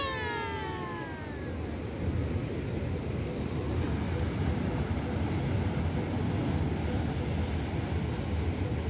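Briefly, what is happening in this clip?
Ocean surf breaking and washing over a rocky shore.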